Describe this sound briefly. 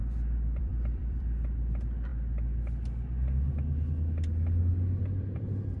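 2024 Ford Mustang GT's 5.0 V8 through a Borla S-Type cat-back exhaust, heard from inside the cabin with a window cracked. It drones steadily at low revs.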